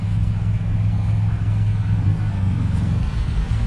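Steady low rumble of a running motor vehicle engine.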